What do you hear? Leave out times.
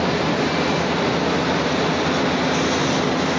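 Heavy road-paving machinery running.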